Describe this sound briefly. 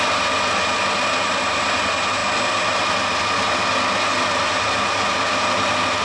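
Metal lathe running at a steady speed, its chuck spinning a turned workpiece, with a constant whine from the drive over the even machine noise.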